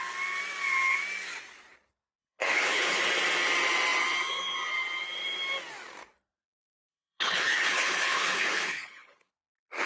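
Stihl battery chainsaw cutting wood in four bursts of two to four seconds with short stops between. Its electric motor whines at a steady pitch and winds down each time the trigger is released. The chain is worn out, on its last legs.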